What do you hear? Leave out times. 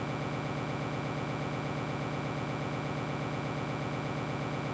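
A train approaching along the track, its rumble growing steadily louder.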